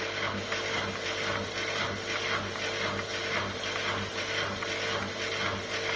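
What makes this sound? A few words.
washing machine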